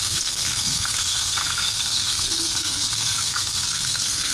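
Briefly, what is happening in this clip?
Chopped garlic sizzling in hot cooking oil in a wok: a steady hiss with small crackles.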